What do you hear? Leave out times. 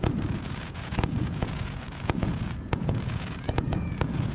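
Aerial fireworks display.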